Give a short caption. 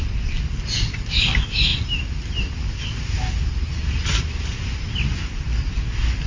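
Woven coconut-leaf strips rustling and crackling in short bursts as a hat brim is handled and string is worked through it. A few faint, short high chirps are heard among the crackles.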